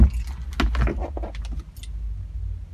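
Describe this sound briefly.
Keys jingling in a hand.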